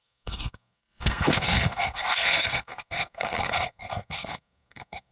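Handling noise from a phone held close: its microphone scraping and rubbing against clothing in irregular bursts. Two sharp knocks come about a second in.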